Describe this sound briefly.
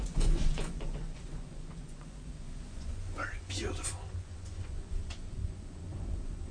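Elevator door being shut.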